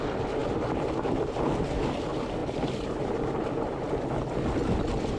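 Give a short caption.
Wind on the microphone mixed with the rolling and rattling of a fat bike on the move.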